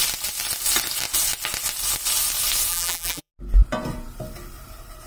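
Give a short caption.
Curry leaves and green chillies hitting hot oil with ground spices in a stainless steel frying pan: a loud sizzle full of sharp crackles as the tempering fries.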